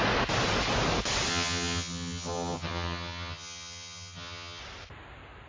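Static noise on an intro card: loud hiss that changes its tone abruptly about every three quarters of a second, in a run of blocks that slowly fade.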